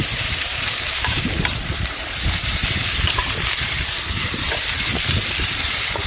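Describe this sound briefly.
Chicken and vegetables sizzling in oil and butter in a frying pan over a high-pressure propane burner, stirred with a wooden spatula that scrapes and clicks against the pan. A low rumble runs underneath and drops away briefly a couple of times.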